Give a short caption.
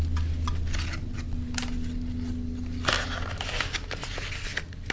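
Hands working paper ribbon and cardstock: rustling, scraping and scattered light clicks as gingham ribbon is pulled off its plastic spool and wrapped around a black cardstock pillow box.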